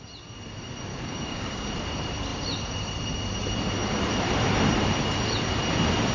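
Tropical beach ambience fading in: a steady rushing of surf and breeze with a low rumble that swells about four and a half seconds in, over steady high-pitched insect tones, with three short bird chirps.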